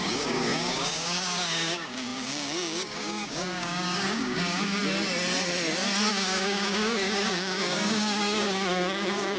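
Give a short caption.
Small two-stroke engines of youth motocross minibikes racing, revving up and down as the riders accelerate out of turns and back off, with more than one bike running at once.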